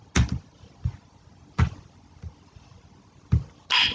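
A few sharp clicks and knocks at irregular intervals, about four in all, then a short breathy rush of noise with one last click near the end.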